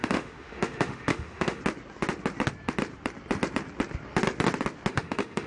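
Fireworks going off in quick succession: an irregular run of sharp bangs and crackles, several a second.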